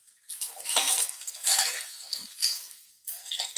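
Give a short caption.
A steak sizzling in hot oil in a frying pan.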